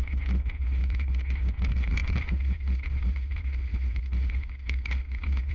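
Wind rumble on the microphone of a handlebar-mounted camera as a hardtail mountain bike rides fast downhill on a dirt trail, with constant rattling and knocking from the bike over the rough ground.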